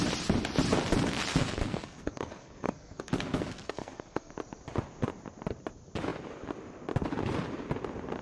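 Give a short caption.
Fireworks going off.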